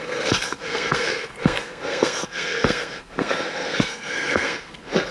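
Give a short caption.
A hiker's footsteps on a rocky trail.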